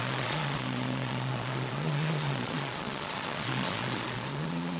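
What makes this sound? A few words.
surf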